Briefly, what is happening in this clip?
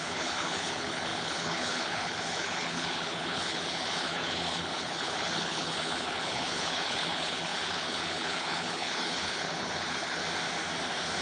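Beech B100 King Air's twin Garrett TPE331 turboprop engines running steadily on the ground, a high whine over a lower propeller hum.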